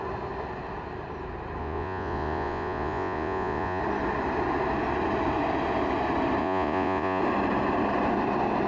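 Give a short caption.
JCB 3DX backhoe loader's diesel engine working under load as its front bucket pushes and levels soil.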